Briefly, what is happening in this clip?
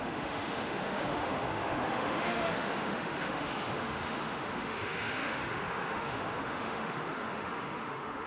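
EP2K DC electric locomotive and its passenger coaches approaching on the rails.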